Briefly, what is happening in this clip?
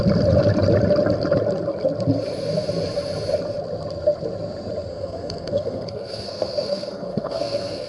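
Scuba regulator breathing heard underwater: a hissing inhalation through the demand valve.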